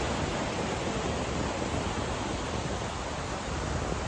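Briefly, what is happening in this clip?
Ocean surf breaking on a sandy beach.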